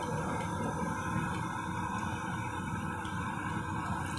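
Gram-flour-battered pakoras sizzling steadily as they deep-fry in hot oil in a wok, over a low rumble.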